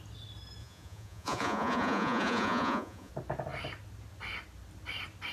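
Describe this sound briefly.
Glass dab rig being hit.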